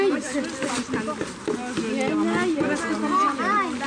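Children's voices chattering and calling out over one another, with a few short clicks.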